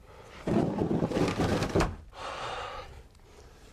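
Scuffling and scraping of a person moving close to the microphone on a dirt floor, ending in a sharp knock about two seconds in. A softer hissing noise follows.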